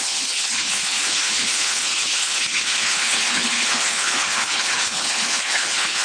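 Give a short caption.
Loud, steady sizzling hiss of dosa batter on a hot tawa.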